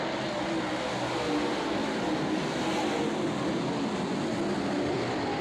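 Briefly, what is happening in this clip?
A field of dirt late model race cars running their V8 engines hard around a dirt oval, a loud, continuous blend of many engines whose pitch wavers as they go through the turns.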